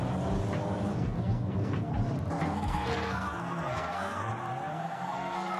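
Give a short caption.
Drift car engine at high revs with tyres skidding and squealing through a slide.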